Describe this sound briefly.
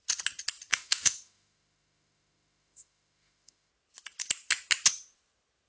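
Lip gloss tube handled and its applicator wand pressed and dragged over clear slime, giving three bursts of quick crackling clicks.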